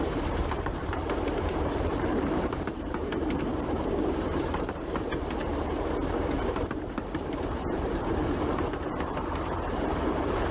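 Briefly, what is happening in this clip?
The Bug, a small 15-inch-gauge Krauss 0-4-0 steam locomotive, heard from right on the engine while running at speed.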